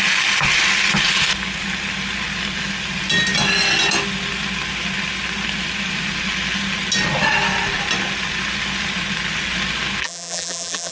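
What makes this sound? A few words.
frying pan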